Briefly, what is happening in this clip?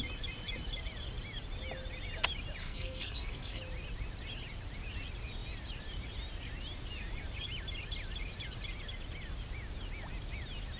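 A steady high insect drone with many small bird chirps over it, above a faint low rumble.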